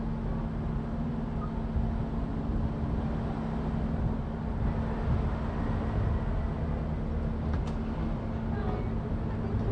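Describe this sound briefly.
Car running at idle.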